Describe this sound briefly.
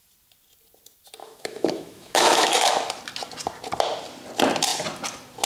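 Utility knife cutting through a disposable plastic cup: the blade scrapes and crackles through the thin plastic with many small clicks.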